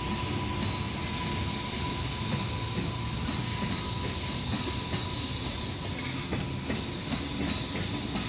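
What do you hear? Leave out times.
A freight train hauled by a JR Freight EH500 electric locomotive rolls past with a steady rumble.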